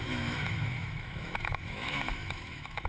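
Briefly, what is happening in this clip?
KTM motocross bike's engine revving up and easing off again and again as it is ridden.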